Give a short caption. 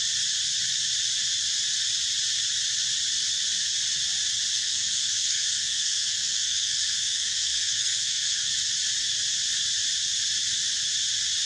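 Loud, steady, high-pitched drone of an insect chorus, unbroken and unchanging throughout.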